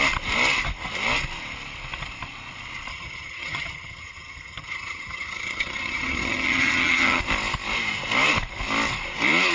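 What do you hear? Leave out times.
Dirt bike engine revving up and down with the throttle and gear changes while being ridden, heard from a camera on the handlebars, with knocks and clatter from the track.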